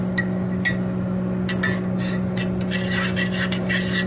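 Metal spoon stirring sugar and butter in a stainless steel saucepan, with scattered scrapes and clinks against the pan. A steady low hum runs underneath.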